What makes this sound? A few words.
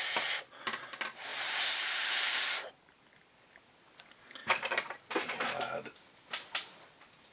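lighter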